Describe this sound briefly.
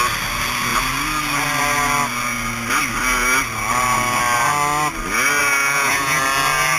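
Suzuki AX100 two-stroke single-cylinder race engines, heard from on board, revving hard through the gears. The pitch climbs and drops again and again with the gear changes and with easing off for the corners.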